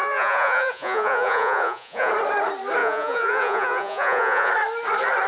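A pack of Basset Bleu de Gascogne hounds giving tongue together as they run, many deep baying voices overlapping into one continuous chorus, with two brief lulls about a half and two seconds in.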